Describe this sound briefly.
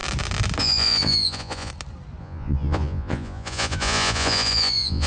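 Brothers 'Airborne Operations' firework going off: a few sharp pops.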